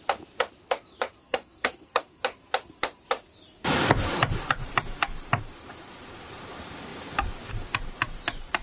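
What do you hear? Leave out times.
A waterfall's steady rush.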